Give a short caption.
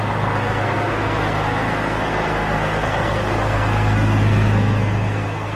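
Diesel semi truck pulling a grain trailer slowly into the shop, its engine running at a low steady drone.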